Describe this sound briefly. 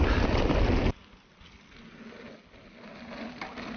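Wind buffeting the microphone and tyre rumble from a mountain bike riding fast down a dirt trail, heard from the rider's own camera.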